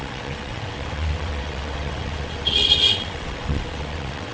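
Steady low rumble of road traffic, with a short high-pitched vehicle horn toot about three seconds in.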